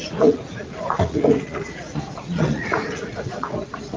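Echoing ambience of a busy indoor short mat bowls hall: distant overlapping chatter from players on other rinks, with scattered sharp clacks of bowls knocking together on the neighbouring mats.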